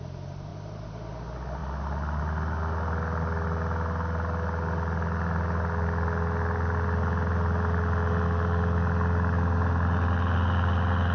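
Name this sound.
airplane engine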